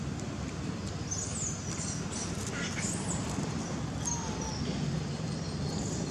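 A few short, high-pitched animal chirps scattered over a steady low rumble of outdoor background noise.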